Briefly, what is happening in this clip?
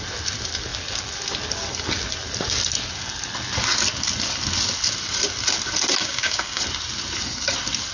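Wood fire burning under grilling fish, crackling with irregular sharp pops over a low steady hiss.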